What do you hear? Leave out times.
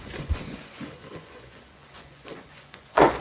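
A handful of dull thumps from a ball thrown at an over-the-door mini basketball hoop, striking the door and backboard and bouncing.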